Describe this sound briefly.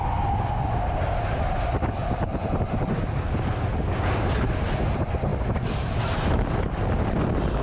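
Matterhorn Bobsleds car running along its tubular steel track.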